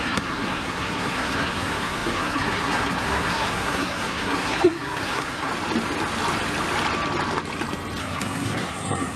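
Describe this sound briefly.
Water from a hose pouring and splashing steadily into a tank of water.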